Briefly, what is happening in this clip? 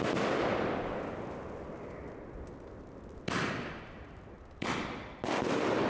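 Funke 3 Schlag Schocker consumer firework.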